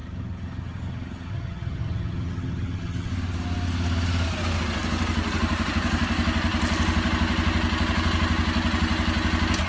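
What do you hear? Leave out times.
Engine of a four-wheeler ATV, running louder and louder as it rides up and pulls alongside.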